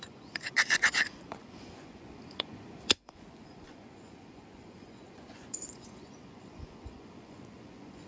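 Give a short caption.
A few light clicks and taps of a large flint biface, which the knapper takes for Belize flint, being handled against the leather pad and antler tool.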